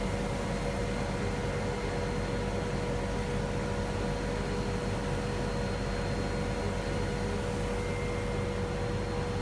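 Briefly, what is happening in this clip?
Helicopter in cruise flight heard from inside the cabin: a steady, loud drone of rotor and turbine, with a constant hum and several thin, unchanging whines laid over it.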